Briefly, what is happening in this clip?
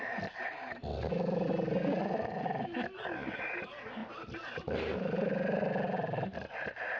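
Dog growling in long, drawn-out bouts with short breaks between them.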